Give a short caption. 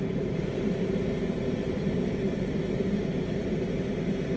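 Glassworking bench torch flame burning steadily, a constant low rushing noise with a faint steady hum, while borosilicate glass is heated in it.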